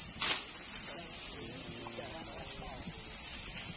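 A steady, high-pitched drone of insects in the surrounding forest, with indistinct voices talking quietly in the middle and a sharp click about half a second in.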